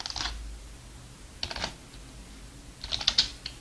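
Typing on a computer keyboard: three short runs of quiet keystrokes as a word is typed.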